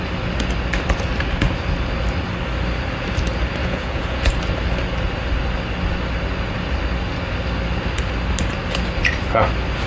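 Computer keyboard keystrokes and mouse clicks, a few sharp clicks at a time, scattered irregularly over a steady low room hum.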